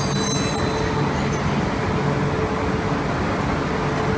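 E4 series Max double-decker Shinkansen train coming to a stop at the platform: a faint high wheel-and-brake squeal dies away about a second in. After it comes the steady hum of the standing train's onboard equipment.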